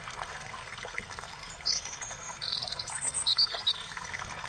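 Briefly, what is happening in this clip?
Steady rush of running water.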